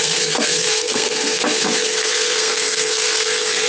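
Sliced onions, curry leaves and asafoetida sizzling in hot oil in a kadai while a wooden spatula stirs and scrapes them, with a few light knocks of the spatula in the first two seconds. A faint steady hum runs underneath.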